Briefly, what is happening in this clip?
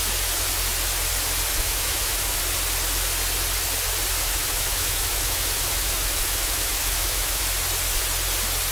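Loud, steady static hiss with a low hum underneath, unchanging throughout.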